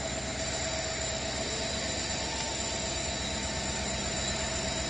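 Steady mechanical drone with several constant whining tones over a low hum, unchanging in level throughout, heard amid the railway tracks.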